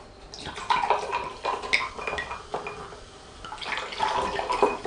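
Bottled Hugo, an elderflower sparkling-wine aperitif, glugging out of the bottle into a drinking glass. It comes in two pours, one about a second in and another near the end.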